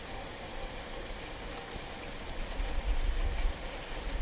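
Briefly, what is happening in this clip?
Heavy rain falling steadily.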